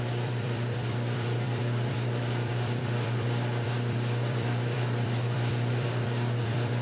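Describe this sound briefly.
Ambex drum coffee roaster running mid-roast: a steady low drone from its fans and rotating drum, unchanging throughout.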